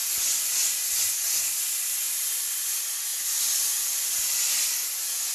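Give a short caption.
Kärcher steam cleaner blowing steam through its concentrated spot nozzle.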